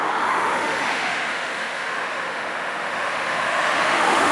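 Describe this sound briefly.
Cars passing on a road.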